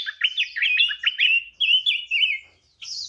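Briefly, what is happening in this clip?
Small caged songbirds singing almost without pause: long runs of rapid trills and warbling phrases, broken by a few short lulls.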